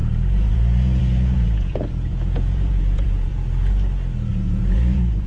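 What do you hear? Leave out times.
Jeep Wrangler TJ engine revving up and down again and again while crawling off-road, its pitch rising and falling with each push of the throttle.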